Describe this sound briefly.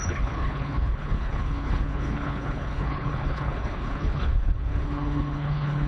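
Bulleid Battle of Britain class steam locomotive 34067 Tangmere pulling away with its train.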